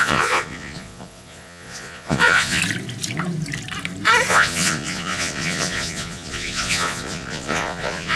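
Bathwater splashing and trickling as a hand scoops and pours it over a newborn in a plastic baby bathtub, in a few separate splashes: near the start, about two seconds in, and about four seconds in.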